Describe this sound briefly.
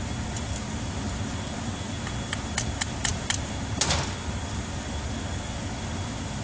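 Scattered metal taps and clinks on the steel parts of a new IH torque amplifier quill gear assembly as it is tapped and worked into place, over a steady low shop hum.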